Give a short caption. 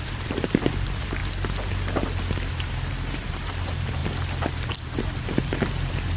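Gentle rain falling on concrete: a steady patter with scattered louder single drops, over a faint low rumble.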